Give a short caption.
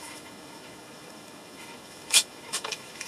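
Cut plywood panels being handled, giving a few sharp wooden knocks and lighter taps.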